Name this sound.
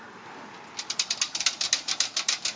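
monkey climbing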